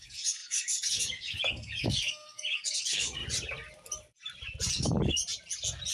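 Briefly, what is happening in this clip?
A flock of budgerigars chattering and chirping without a break, a dense warble of many birds at once.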